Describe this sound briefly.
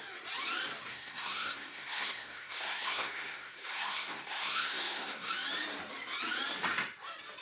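Kyosho Mini-Z RC car's small electric motor whining through its gears, the pitch sweeping up again and again in short bursts as the car is throttled out of corners and along the short straights.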